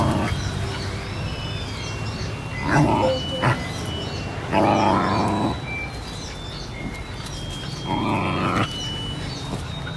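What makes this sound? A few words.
dog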